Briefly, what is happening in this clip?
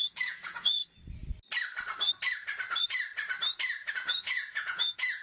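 Grey francolin calling.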